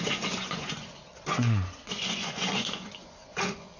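Gloved hand scraping leftover charcoal briquettes in a kettle grill and dropping them into a metal chimney starter: gritty rustling and a few sharp clinks. A short falling tone is heard about one and a half seconds in.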